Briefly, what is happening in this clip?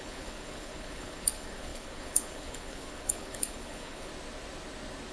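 Computer mouse clicking: about eight light, scattered clicks over a faint steady low hum.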